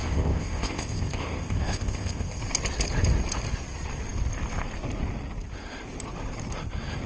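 Conway WME mountain bike descending a downhill trail at speed: steady tyre and trail noise with scattered rattles and clicks from the bike, and wind on the microphone.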